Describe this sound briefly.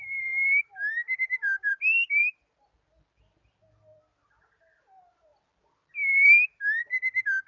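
Female white-rumped shama singing.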